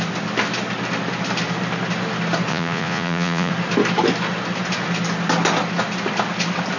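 A low steady hum with faint scattered clicks and ticks, a few of them louder about four and five and a half seconds in.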